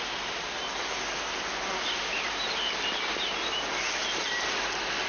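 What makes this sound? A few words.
insect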